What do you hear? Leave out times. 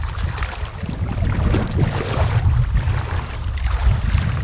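Legs wading through shallow seawater, sloshing and swishing with each stride, over a low rumble.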